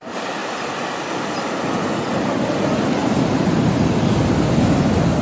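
Ocean surf breaking and washing on a beach, a steady rush that cuts in suddenly just after the start and slowly grows louder.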